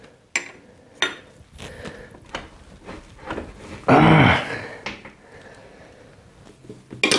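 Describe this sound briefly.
Steel wrenches clinking and clicking against a crank puller on a bicycle crank arm as it is forced.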